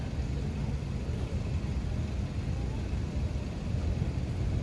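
Steady low rumble of outdoor background noise, flickering and uneven, with no distinct events.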